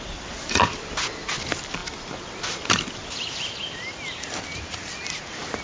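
Two sharp wooden knocks about two seconds apart, the first much louder: a wooden baton striking the spine of a bushcraft knife to split kindling (batoning).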